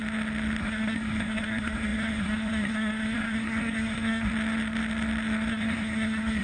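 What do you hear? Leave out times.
Yamaha Apex snowmobile's four-stroke four-cylinder engine running at steady trail speed under wind and track noise.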